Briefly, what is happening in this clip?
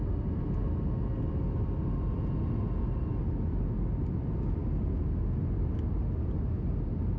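Steady in-flight cabin noise of an Airbus A321neo, heard from a window seat over the wing as the airliner descends: a dense, even roar of airflow and engines, with a faint steady whine.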